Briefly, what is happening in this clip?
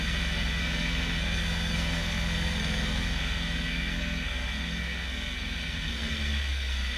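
Bellanca Decathlon's 150 hp Lycoming engine and constant-speed propeller running steadily in flight, heard from outside on the wing strut with airflow rushing past.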